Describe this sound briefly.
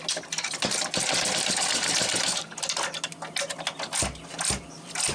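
Socket ratchet clicking rapidly as the pressure washer pump's mounting bolts are run down.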